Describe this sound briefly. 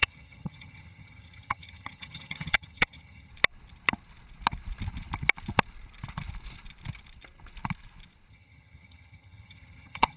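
Mountain bike descending a rough dirt and rock trail: a steady rumble of wind and tyres.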